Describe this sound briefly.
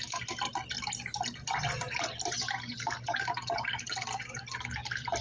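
Water from a small homemade tiered fountain, circulated by a submerged aquarium pump, falling in thin streams from a rim into the basin below: a dense, steady patter of splashes and drips over a faint low hum.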